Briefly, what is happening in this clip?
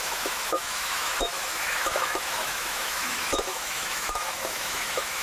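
Potato and green-banana wedges frying in oil in a metal kadai as the ground spices go in: a steady sizzle, with a flat spatula stirring and scraping them and knocking irregularly against the pan.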